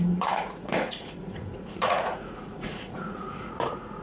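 Light knocks and clicks of small kitchen items, a glass and a small dish, being set down and moved on a countertop: about half a dozen separate sharp taps, the loudest about a second in.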